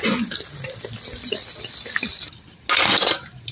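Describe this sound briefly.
Scattered light clicks and knocks of cooking utensils beside a wood-fired clay stove, over a faint steady high-pitched tone.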